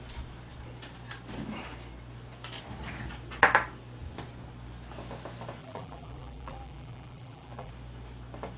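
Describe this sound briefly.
A metal utensil clinking and scraping against a metal ramen pot while noodles are stirred.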